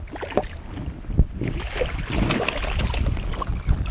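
Water splashing and churning around a hooked fish being reeled in to a wading angler, growing louder toward the end, after two sharp knocks. Wind buffets the microphone.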